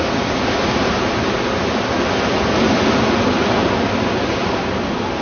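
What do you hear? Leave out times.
Ocean surf washing over beach and rocks, with wind on the microphone.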